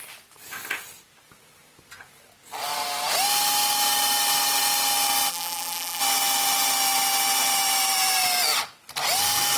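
Cordless drill boring a 1/8-inch hole through the thin metal top of a project chassis. After a few small handling clicks, the drill runs up to a steady whine for about five and a half seconds, stops, then gives a short second burst near the end that winds down in pitch.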